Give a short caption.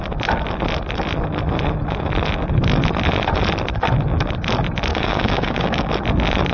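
Wind buffeting the microphone of a camera on a moving bicycle, over a steady rumble from the ride. A few sharp clicks or rattles cut through.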